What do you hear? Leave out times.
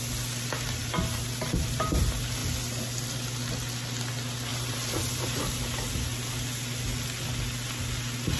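Chopped cabbage sizzling as it fries over high heat in bacon grease and butter in a large skillet, stirred steadily with a wooden spoon that scrapes through the pan. A few sharp knocks of the spoon against the pan.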